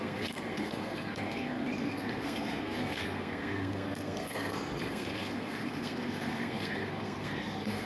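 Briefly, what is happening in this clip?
Eating by hand from a stainless steel plate: fingers scrape and gather food on the metal with scattered light clicks, along with chewing. A steady background noise runs underneath.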